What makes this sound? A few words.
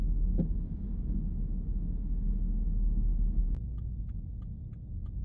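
car interior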